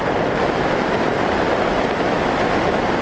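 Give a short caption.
Steady rushing airflow noise on the onboard camera of a Skyshadow S800 FPV flying wing in flight. It is an even, unbroken rush with no change over the whole stretch.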